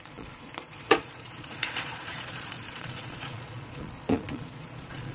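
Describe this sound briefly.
Chicken fillets sizzling on an electric grill's wire rack, with scattered light clicks as they are brushed with ketchup.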